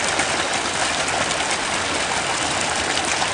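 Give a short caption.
Steady rush of running water. It changes abruptly in level and tone a few times.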